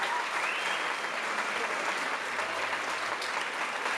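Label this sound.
applause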